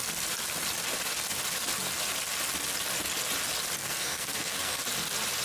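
Sauce of peppers and onions sizzling and bubbling steadily in a hot frying pan, just thinned with a little water and stirred with a wooden spoon, with a fine crackle throughout.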